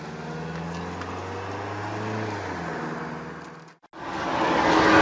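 A motor vehicle's engine hums steadily, swelling and easing over about three seconds. It cuts off abruptly, and after a brief gap a louder sound with several steady tones rises near the end.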